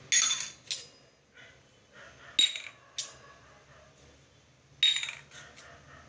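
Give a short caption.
A stainless steel spoon and small steel bowls clink against a steel mixing bowl as spice powders are tipped and scraped in. There are about ten sharp metallic clinks, each ringing briefly, spaced irregularly.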